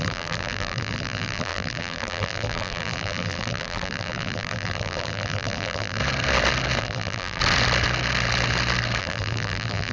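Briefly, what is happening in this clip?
Vehicle engine running under way with road and wind noise.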